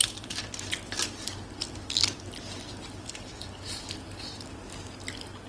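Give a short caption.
Close-up mouth sounds of a man eating chicken curry and puri by hand: irregular chewing, lip smacks and bites.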